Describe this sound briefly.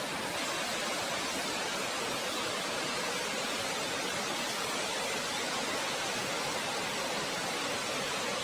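Dettifoss waterfall rushing into its canyon: a loud, steady wash of water noise with no breaks.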